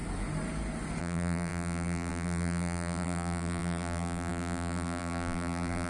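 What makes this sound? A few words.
boat engine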